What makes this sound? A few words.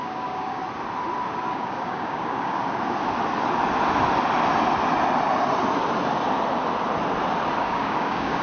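ambulance siren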